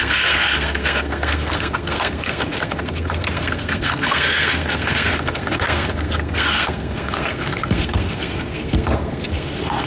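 Cardboard paint box and plastic trays of watercolor paint tubes being handled: soft rustling and scraping of cardboard with small clicks, and a few light knocks in the last few seconds as the trays are set down on a wooden table.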